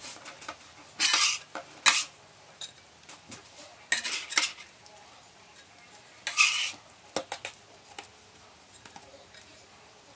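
Stainless-steel bench scraper scraping across a countertop in several short strokes, with light clicks and taps in between, as it lifts sourdough dough off the counter.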